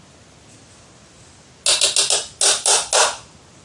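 A quick run of about seven sharp taps, starting about one and a half seconds in and lasting a second and a half.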